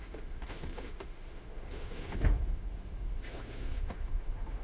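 Steady low rumble of wind and sea noise aboard a small boat, with a short hiss about every second and a half.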